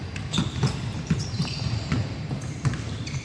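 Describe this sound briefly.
Basketball bouncing and dribbling on a hardwood gym floor, mixed with repeated short, high sneaker squeaks from players cutting on the court.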